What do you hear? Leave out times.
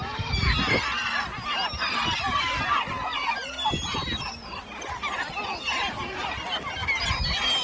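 A large flock of birds calling together, many short overlapping calls.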